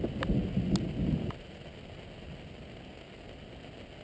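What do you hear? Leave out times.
Thunder rumbling low during a thunderstorm, with rain and sharp raindrop ticks.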